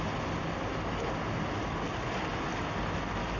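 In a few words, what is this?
ship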